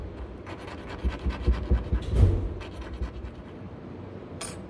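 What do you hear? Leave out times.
A thin metal file rasping in quick short strokes on the inside of the metal hoop of a Japanese chisel handle, to fit the hoop to the handle.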